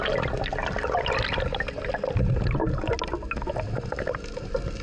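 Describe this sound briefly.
Underwater water noise picked up by a diver's camera: muffled rushing and bubbling as the diver swims up toward the surface, with many sharp crackling clicks and a few deeper surges of moving water.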